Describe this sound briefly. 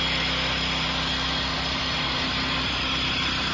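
DFG400 petrol floor grinder running steadily, its small petrol engine holding a constant speed while the grinding head works the concrete surface, a continuous even machine noise with no let-up.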